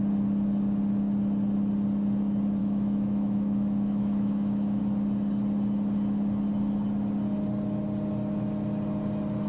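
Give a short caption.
Mercedes-Benz Citaro O530G articulated bus's diesel engine and Voith DIWA 3 automatic gearbox, heard on board while driving: a loud, steady drone.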